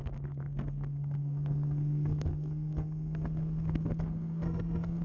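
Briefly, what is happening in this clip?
Motorcycle engine running steadily at cruising speed, its low drone shifting slightly in pitch and dipping briefly a few times, with wind buffeting the microphone throughout.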